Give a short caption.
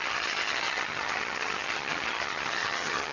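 Audience applauding steadily, greeting the violin soloist and conductor as they take the stage before the concerto.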